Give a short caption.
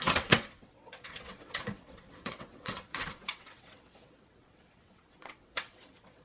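Irregular clicks, rattles and knocks of plastic connectors, cables and the sheet-metal drive cage being handled and closed inside a small-form-factor desktop PC case.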